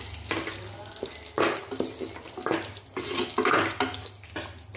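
A spatula stirring and scraping mutton in thick masala in a pressure cooker pot while it fries in oil, with a wet sizzle. The scrapes come roughly once a second. This is the bhuna stage, the dry-roasting of the meat in oil and spices.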